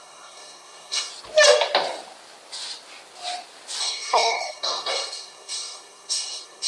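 A door hinge gives a short wavering creak about a second in as the restroom door swings open. Irregular footsteps and light knocks follow in the small tiled room.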